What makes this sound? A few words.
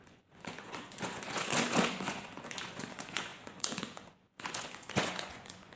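snack bag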